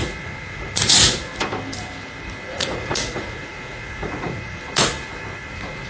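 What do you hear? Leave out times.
Crinkling and tearing of the paper-and-plastic wrapping on an L.O.L. Surprise ball as fingers pick and peel a layer off.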